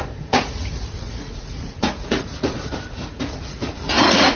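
Light knocks and rubbing of cooking things being handled, with one louder, short scraping rush about four seconds in.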